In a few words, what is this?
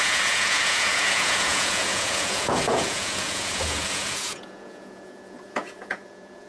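frying pan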